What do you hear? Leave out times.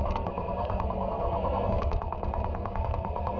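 Motorcycle engine running at a steady cruise, with road and wind noise, echoing off the tunnel walls.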